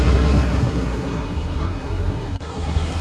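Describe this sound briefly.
Shinkansen train running on the track.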